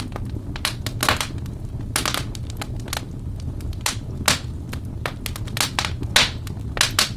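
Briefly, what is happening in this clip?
Birch logs burning in a fireplace: irregular sharp crackles and pops, sometimes several in quick succession, over a low steady rumble of the flames.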